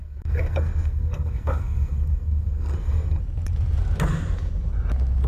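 Steady low rumble with a few faint small metallic clicks as a shotgun ejector spring is pressed into place in a fore end held in a vise. The sharpest click comes about three and a half seconds in.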